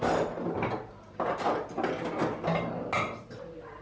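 Dishes and cutlery clinking and clattering as pasta is served onto a plate with metal tongs, with a sharp clink just after the start and another about three seconds in.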